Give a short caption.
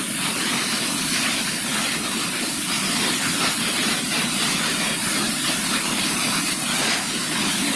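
Waterfall cascading down stepped rock ledges, a steady rushing of falling water.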